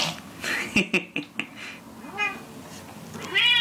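A house cat meowing: a short call about two and a half seconds in, then a loud, rising-and-falling meow near the end. At the start a baby's laugh trails off, and a few sharp clicks come about a second in.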